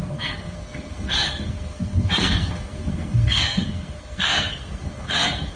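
A young karateka's sharp, forceful exhalations, one with each technique of a karate kata, coming as short hissing puffs about once a second.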